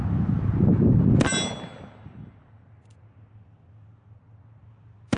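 Two shots from a .44-caliber Pietta 1858 Remington Sheriff's-model cap-and-ball revolver firing black powder, one about one and a half seconds in and the next about four seconds later, each a sharp crack with a brief metallic ring. A loud low rumble runs until the first shot.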